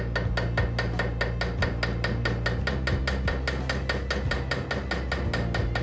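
Rapid, even metallic taps of a mallet on the end of a pointed engraving tool, about seven a second, driving its point into the end of a steel bar held in a vise to cut a touchmark stamp.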